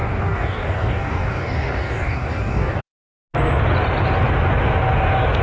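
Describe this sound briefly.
Jet airliner engines running steadily, a low rumble with a faint whine at several pitches.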